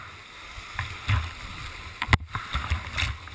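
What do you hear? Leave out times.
Whitewater rapids rushing and splashing close around a kayak.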